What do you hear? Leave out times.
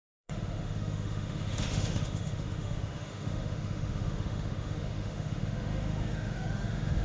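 John Deere 5310 tractor's three-cylinder diesel engine running steadily as it pulls a loaded trolley.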